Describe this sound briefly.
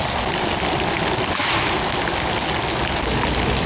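Four sharp cracks from shots of a .22 calibre Hatsan Model 95 spring-piston air rifle.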